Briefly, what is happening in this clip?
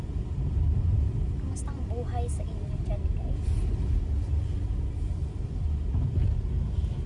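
Road noise and engine rumble inside a moving car's cabin, a steady low rumble throughout. A voice is heard briefly a few times.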